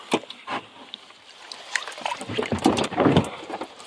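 A brown trout being netted and lifted into a boat: a few sharp knocks against the boat in the first second, then water splashing and the fish thrashing in the net.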